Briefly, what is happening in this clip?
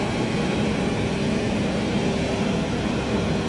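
Ship's deck crane hoisting a grab bucket out of the cargo hold: a loud, steady machinery hum with a held whine on top.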